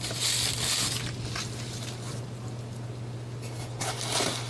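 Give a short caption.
Paper packaging crinkling and rustling in several short spells as a parcel is unwrapped by hand, with a steady low hum underneath.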